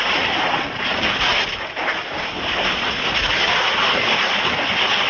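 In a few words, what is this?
fire hose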